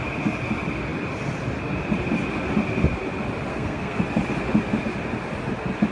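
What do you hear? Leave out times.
Metro-North M8 electric multiple-unit train pulling out and picking up speed, its steady hum giving way to a rising electric motor whine. Its wheels click over the rail joints in a quickening run as it goes by.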